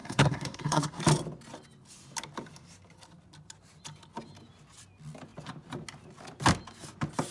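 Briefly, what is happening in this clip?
Plastic engine cover and airbox of a Volkswagen Eos being handled and pressed back into place over the engine.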